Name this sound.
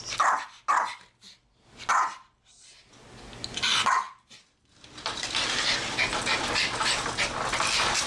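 dog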